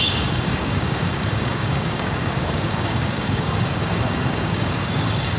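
Artificial rock fountain spraying water up and splashing down over stone: a steady rushing hiss. A brief high tone sounds at the very start.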